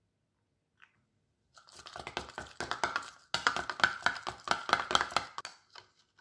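A metal spoon stirring thick, freshly tinted cream in a small glass bowl, with rapid clinks and scrapes against the glass. It starts about one and a half seconds in, breaks off briefly in the middle and fades to a few light taps near the end.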